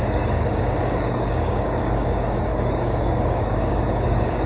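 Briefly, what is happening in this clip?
Compressed-air spray gun hissing steadily as it sprays paint, over a constant low rumble of air-handling noise.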